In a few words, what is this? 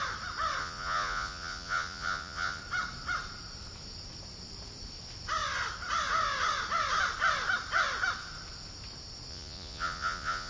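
bird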